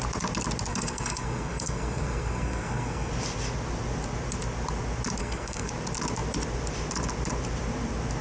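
Computer keyboard typing: short bursts of quick keystrokes with brief pauses between, over a low steady hum.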